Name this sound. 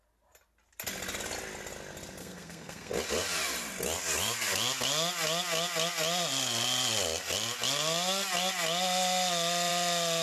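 chainsaw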